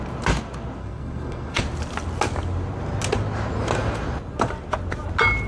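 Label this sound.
hand saw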